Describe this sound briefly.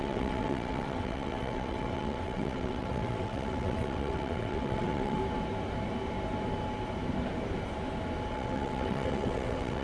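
Semboku Rapid Railway 7020 series electric train running steadily, heard from on board.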